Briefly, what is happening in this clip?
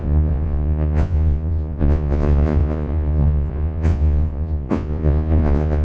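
Fireworks display, with aerial shells bursting in quick, irregular succession: many sharp bangs over a continuous low rumble.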